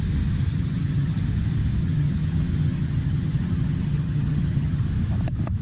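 Waterfall pouring into a rock pool, a loud steady roar that is heaviest in the low rumble.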